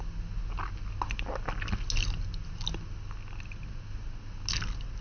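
Close-miked wet mouth sounds from someone eating a lollipop: scattered lip smacks and tongue clicks, the two loudest about two seconds in and near the end.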